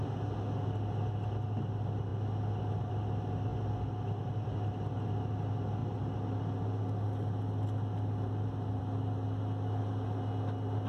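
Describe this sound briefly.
Airliner cabin noise during the climb just after takeoff: engines at climb power and rushing air make a steady drone with a strong low hum.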